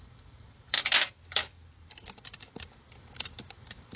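A loud brief clatter of hard objects about a second in, then a run of irregular sharp clicks and taps, like tools and parts being handled in a car's engine bay.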